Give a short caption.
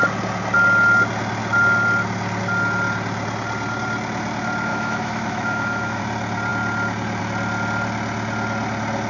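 Case 580M backhoe loader's diesel engine running steadily.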